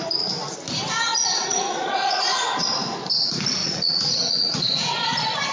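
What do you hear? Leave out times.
A basketball dribbling on a hardwood gym floor, with sneakers squeaking in short high chirps as players run and cut. Voices of players and spectators call out over the echo of a large gym.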